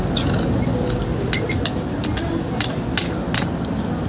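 Metal spoon and fork clicking and clinking against shellfish shells and a plate while eating, a dozen or so short sharp clicks scattered irregularly, the loudest two close together near the end, over a steady low background hum.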